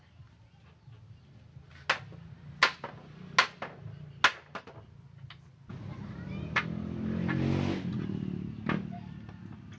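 Hammer blows on a wooden frame as it is nailed together: four sharp strikes under a second apart, then a few more. In the second half a passing motor vehicle swells up and fades away, louder than the hammering.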